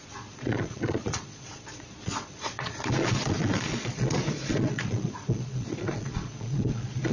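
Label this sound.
paper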